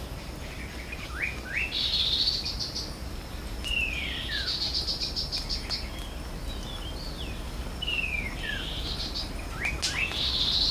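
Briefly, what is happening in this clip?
Birds calling.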